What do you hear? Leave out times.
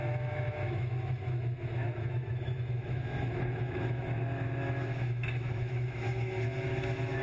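Racing BMW E36 325's 2.5-litre M50 inline-six running hard at track speed, heard from inside the cabin over a steady low drone. The engine note climbs in pitch and drops back several times as it is shifted through the gears.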